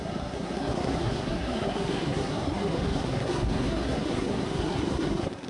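Honda Grand Astrea's small single-cylinder four-stroke engine running steadily while riding, heard from on the bike under a rush of road noise. It drops suddenly about a second before the end.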